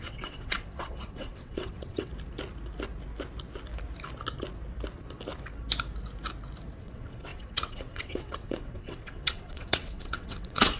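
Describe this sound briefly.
Close-miked eating of fufu, okra soup and crab: steady chewing broken by irregular sharp crunches and cracks of crab shell being bitten.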